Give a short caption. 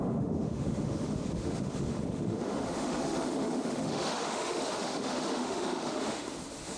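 Snowboard sliding over groomed snow, a continuous scraping rush that eases off briefly several times as the board changes edges, mixed with wind noise on the microphone.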